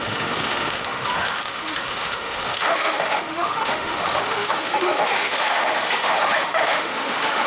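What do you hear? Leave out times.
Lumps of wood charcoal clinking and knocking against each other and the metal tongs as they are shifted around in a steel fire grill, a quick irregular run of sharp clicks. Steady rain hisses underneath.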